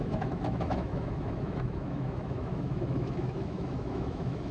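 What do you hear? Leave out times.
Tunnel car wash heard from inside the car: wash brushes and water spray working over the body in a steady, loud rumble and swish.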